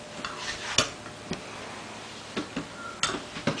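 A few irregular light clicks and metal taps as handmade metal pop-gun sculptures are picked up and handled, the sharpest about a second in and another just after three seconds.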